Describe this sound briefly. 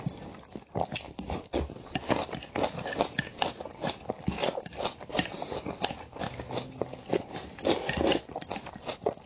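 Noodles being slurped and chewed close to the microphone: a quick, irregular run of wet smacking clicks with a few longer slurps.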